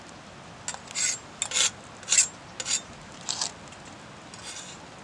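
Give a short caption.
Metal spatula scraping across a flat steel griddle plate, in short, sharp strokes at irregular intervals.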